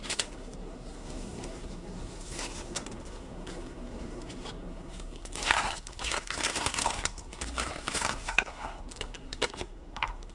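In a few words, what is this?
knife chopping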